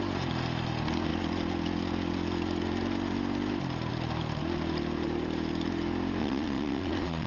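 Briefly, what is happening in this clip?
Polaris Predator 500 quad's single-cylinder four-stroke engine running under way. Its pitch climbs and drops again and again with the throttle and gear changes, over a steady rushing noise of wind and tyres.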